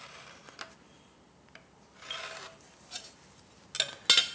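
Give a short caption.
Height gauge scriber scratching bend lines into a sheet metal plate, in a series of short scraping strokes.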